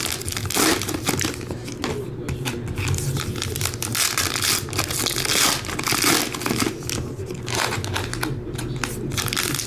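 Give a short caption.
Foil wrappers of Topps Heritage baseball card packs crinkling and tearing as the packs are opened by hand, along with the cards being handled. It comes as an irregular string of rustling bursts.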